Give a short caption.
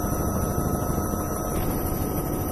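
CH-53K King Stallion heavy-lift helicopter in flight with a slung load: a steady high turbine whine from its three General Electric T408 turboshaft engines over a rapid, deep rotor beat.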